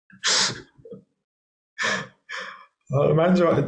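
Short breathy laughing exhalations: one about half a second in and two more around two seconds.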